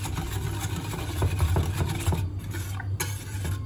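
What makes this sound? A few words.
whisk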